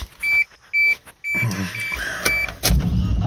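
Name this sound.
car engine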